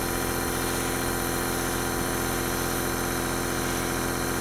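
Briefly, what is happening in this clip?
Oxygen machine's compressor running with a steady hum of several constant tones.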